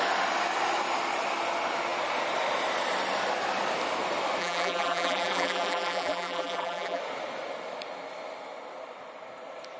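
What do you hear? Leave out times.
British Rail Class 150 Sprinter diesel multiple unit pulling away from a station.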